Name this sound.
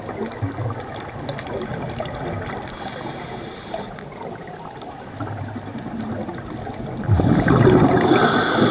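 scuba bubbles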